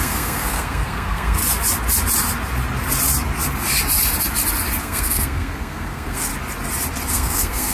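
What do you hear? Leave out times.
Swan feather dragging and brushing ink across unbleached Wenzhou paper in short, irregular scratchy strokes, over a low rumble.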